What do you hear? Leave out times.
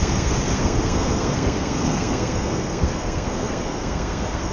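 Steady surf and wind on an open beach, with wind gusting on the microphone as a low rumble.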